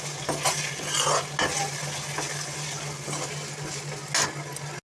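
Chopped vegetables sizzling in hot oil in a pan while a spoon stirs them, knocking against the pan a few times, with one sharp knock near the end.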